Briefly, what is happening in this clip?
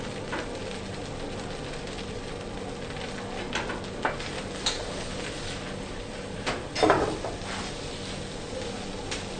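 Shrimp fried rice sizzling in a hot pan as it is stir-fried, with a spatula scraping and knocking against the pan now and then.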